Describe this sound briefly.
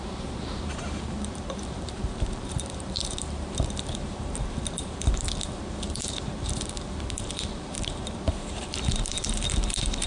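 A silicone whisk creams softened butter in a glass mixing bowl: wet, squishy clicks and light taps against the glass.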